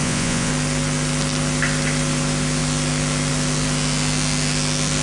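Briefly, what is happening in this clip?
Steady electrical mains hum picked up by the sound system.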